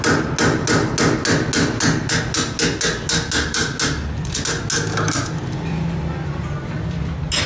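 A steel bar taps rapidly against a tapered roller bearing, metal on metal, about three sharp strikes a second, driving the bearing along a Sinotruk Howo 290 front wheel spindle. The tapping fades and stops about five seconds in, leaving a steady low machine hum, with a brief rush of noise near the end.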